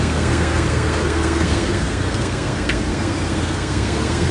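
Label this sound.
engine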